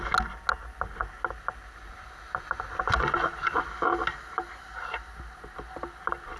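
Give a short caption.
Handling noise from an action camera mounted on a speargun as it is carried into the surf: irregular clusters of sharp knocks and clicks over a low rumble, muffled, with little treble.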